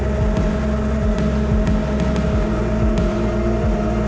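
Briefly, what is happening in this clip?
FPV quadcopter's motors and propellers running in flight, heard from on board the quad: a steady whine over a rushing noise, with small shifts as the throttle changes.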